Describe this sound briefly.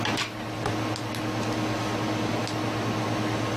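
Irregular plastic clicks and taps from handling a phone-tablet while its lithium battery is fitted in the battery bay and the unit is closed up. A steady low hum runs underneath.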